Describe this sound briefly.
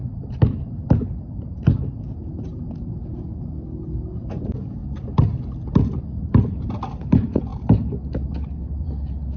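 A basketball being dribbled on the driveway.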